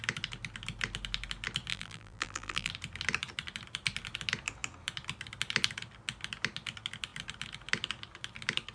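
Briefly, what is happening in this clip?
TGR Jane V2 mechanical keyboard typed on steadily and quickly, a continuous run of keystrokes with no pauses. It has lubed vintage black Cherry MX linear switches with 60 g springs on a brass plate, and lubed stabilizers.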